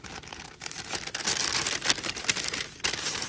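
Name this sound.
paper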